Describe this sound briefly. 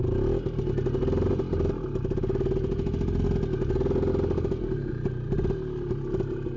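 Off-road motorcycle engine running under load while the bike rides through a muddy rut.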